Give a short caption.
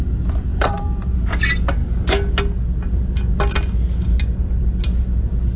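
Steady low rumble of a high-speed train's passenger cabin on the move, with scattered small clicks and clinks.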